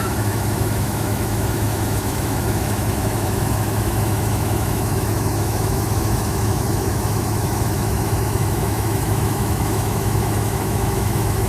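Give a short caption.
New Holland combine harvester running steadily at an unchanging pitch, its diesel engine and machinery working while the unloading auger discharges threshed wheat grain.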